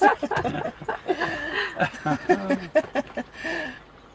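Soft human voices and quiet chuckling, fading out near the end.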